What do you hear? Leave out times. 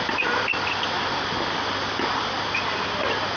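Tennis balls being struck by racquet and bouncing on a hard court in a hand-fed hitting drill.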